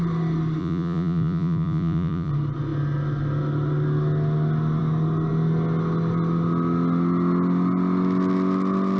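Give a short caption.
Car engine under hard acceleration on a track lap.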